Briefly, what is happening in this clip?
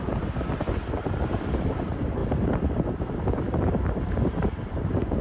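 Wind buffeting the microphone in loud, uneven gusts from a moving car, with the car's road noise underneath.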